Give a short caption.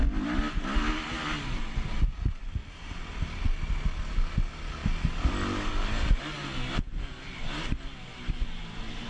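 Yamaha YZ250F four-stroke single-cylinder motocross engine being ridden hard, revving up and falling back again and again as the rider opens and closes the throttle and changes gear.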